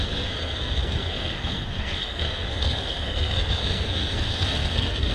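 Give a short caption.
Wind rushing over the microphone of a GoPro Hero3+ on a moving motor scooter, a steady low rumble and hiss with the scooter's engine and road noise running underneath.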